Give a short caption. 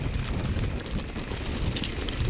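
Wind rumbling on the microphone while an electric mountain bike rattles and crunches over loose stones and rocks on a rough descent: a steady, noisy rumble with scattered knocks.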